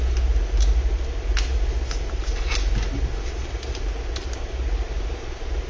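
Scattered small clicks and crackles as an iPad Air 2's glued-in battery is pried up with a plastic pry tool and lifted out, over a steady low hum.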